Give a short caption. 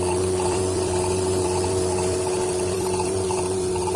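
Homemade mini water pump driven by a 12-volt DC motor, running steadily: a high, even motor whine over the splashing of the water jet shooting from its outlet pipe.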